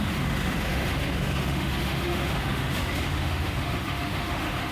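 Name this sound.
motor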